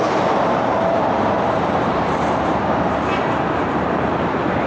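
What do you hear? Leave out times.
Freight train cars rolling past.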